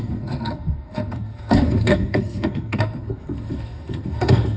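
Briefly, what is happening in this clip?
Cordless drill driver working a socket on the rusted agitator bolt of a top-load washing machine. It runs in short stretches, among irregular knocks and clicks of the bit and tools against the plastic agitator.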